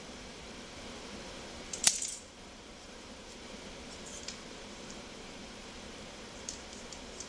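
Grooming scissors cutting a cocker spaniel's long fur: one sharp metallic click with a brief ring about two seconds in, then a few light snips near the end, over a steady room hum.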